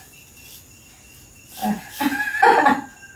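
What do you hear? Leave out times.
Mostly quiet room with a faint steady high-pitched whine and a few soft rustles.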